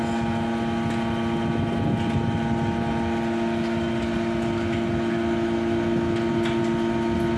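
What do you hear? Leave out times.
Hydraulic power unit of a YD1600A horizontal scrap metal baler running with a steady hum of several sustained tones.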